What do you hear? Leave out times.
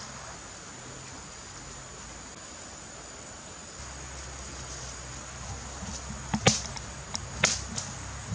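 Steady high buzzing of forest insects.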